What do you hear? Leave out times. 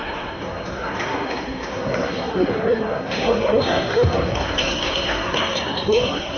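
Indoor basketball game sounds: a basketball bouncing on a hardwood court amid players' and spectators' voices, echoing in a large gymnasium.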